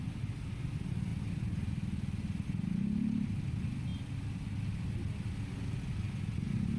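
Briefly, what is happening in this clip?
Low engine rumble of a Yamaha motor scooter and the traffic around it, heard from the rider's seat as the scooter slows through congested traffic to a stop.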